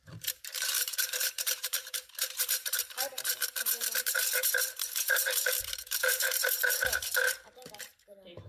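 A cup of wooden fortune sticks (kau cim) shaken hard, the sticks rattling rapidly against each other and the cup for about seven seconds, then stopping. This is the shaking that works one numbered stick loose to pick a fortune.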